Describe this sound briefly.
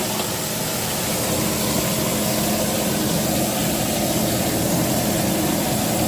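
Breaded chicken strips deep-frying in a skillet of hot oil: a steady sizzle over a low, steady hum.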